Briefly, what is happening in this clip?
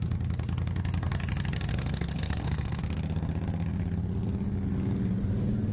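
Several motorcycle engines running as bikes pass by, a steady low rumble.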